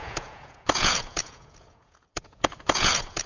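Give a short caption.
Figure skate blades scraping and cutting on ice in short, sharp strokes.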